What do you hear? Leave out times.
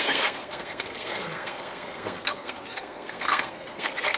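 Paper napkin rustling and a plastic fork scraping and clicking in a foam takeout container.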